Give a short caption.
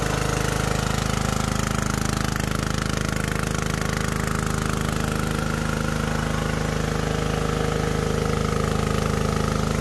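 Bison 3 kVA petrol generator's single-cylinder engine running at a steady speed, with an even, unchanging hum.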